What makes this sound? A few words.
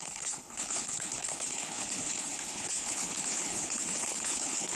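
firework fountain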